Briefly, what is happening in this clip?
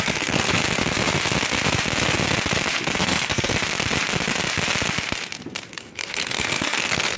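Several ground fountain fireworks burning at once with a loud, dense, continuous crackle and hiss.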